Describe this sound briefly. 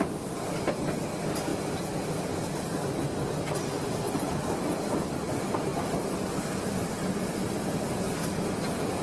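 Metre-gauge steam train behind a class 99.23–24 2-10-2T tank locomotive running steadily, wheels clattering over the rail joints.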